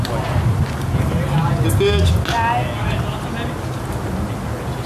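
A sharp pop of a pitched baseball hitting the catcher's leather mitt, with a second, thinner crack about three seconds later and faint voices from the field.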